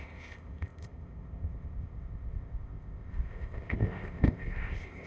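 Wind buffeting the camera microphone in a steady low rumble, with water lapping against a kayak hull and a couple of small knocks about three and a half seconds in.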